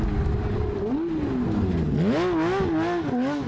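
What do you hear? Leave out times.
Porsche 997 GT3 rally car's flat-six engine at full throttle, passing close.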